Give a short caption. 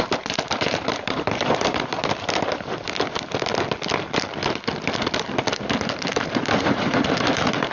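Jiffy Pop popcorn popping over a fire.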